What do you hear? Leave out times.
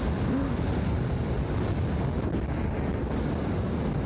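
Loud, steady wind rush over the microphone of a Yamaha Aerox 155 scooter riding at speed, with its engine running underneath.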